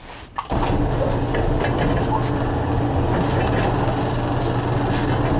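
Sectional garage door opening: an opener motor starts about half a second in with a clunk and runs with a steady hum, while the door rolls up its tracks with a rumble and occasional clicks.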